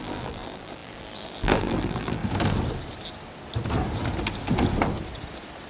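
BMX bike tyres rolling over hollow backyard ramps, with sudden heavy landings about one and a half seconds in, again around three and a half and four and a half seconds in, and near the end, each followed by a stretch of rolling rumble as the rider carries speed across the ramp.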